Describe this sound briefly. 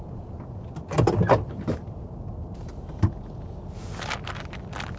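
Car cabin with a steady low rumble, and scattered small clicks and rustles of someone moving in the seat.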